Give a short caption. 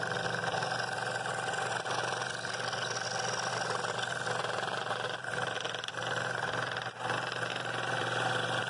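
Scroll saw running, its reciprocating blade cutting steadily through a glued-up poplar and walnut blank.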